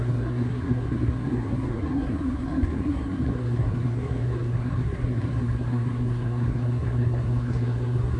Ceiling Fan Closeup Hum
NOT IN STEREO. Hum of my ceiling fan.
Setup:
Zoom H1 (for stereo sounds)
Rode Videomic NTG (for mono sounds)
fan, hum, ceiling-fan